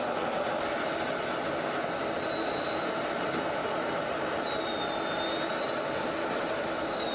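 Steady military aircraft engine noise from a formation flight, with a thin high whine that drifts slowly up and down in pitch.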